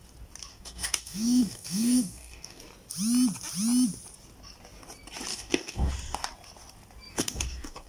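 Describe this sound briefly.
Cardboard card-game box being opened by hand and the plastic-wrapped deck slid out: scattered clicks, scrapes and crinkles of card and wrapping.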